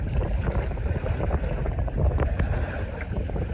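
Steady wind and water noise aboard an Etchells keelboat sailing upwind, with wind buffeting the microphone and a few light knocks.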